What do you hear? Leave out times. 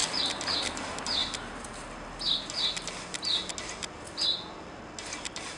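A small bird chirping: short, high, falling notes, often in quick pairs or runs.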